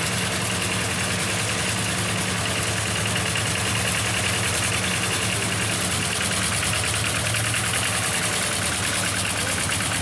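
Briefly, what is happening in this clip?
Tractor engine running steadily at an even speed, a low, even drone.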